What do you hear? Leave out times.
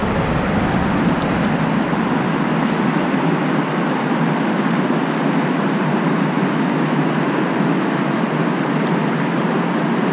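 Steady rushing of a river's rapids and small waterfall, an even, continuous wash of water noise.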